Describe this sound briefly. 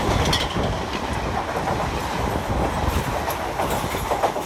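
Indian Railways ICF passenger coaches passing close at speed: a continuous loud rumble with wheels clacking over rail joints at uneven intervals.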